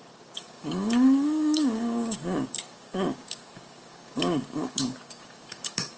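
A woman humming "mmm" in enjoyment with a mouthful of food: one long hum rising and falling in pitch about half a second in, then several short ones. Quick sharp clicks come near the end.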